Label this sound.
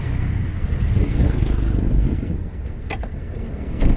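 car door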